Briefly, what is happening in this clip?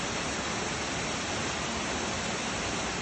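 Small waterfall cascading down a series of rock steps: a steady, even rush of falling water.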